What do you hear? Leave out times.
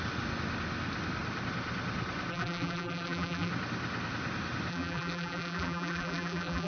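Ward LaFrance M1A1 wrecker's engine running steadily as it drives the winch, pulling a dead 55-ton Chieftain tank.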